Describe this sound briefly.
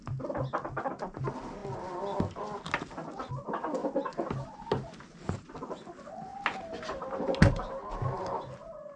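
Chickens clucking.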